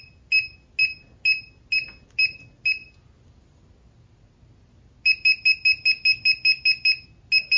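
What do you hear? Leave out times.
Kaiweets KM201 multimeter's buzzer beeping in non-contact voltage mode as it is held against a live mains cord.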